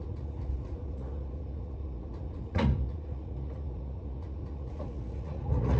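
A kitchen cabinet door knocked open once about two and a half seconds in, then a run of clattering and rummaging in a lower cupboard near the end, over a steady low hum.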